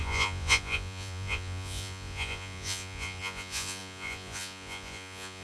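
Small sharp pieces of glassy melted stone clicking and clinking as they are dropped and packed into a bisque-fired clay mold. The light, irregular taps thin out toward the end.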